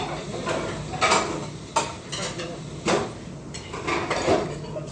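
Stainless steel chopsticks and spoon clinking and scraping against a bowl, with about half a dozen sharp clicks spread irregularly, while a person eats soup from it.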